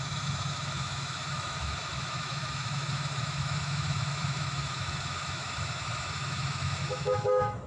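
A car's engine idling with a steady low hum and hiss; a short horn toot sounds near the end.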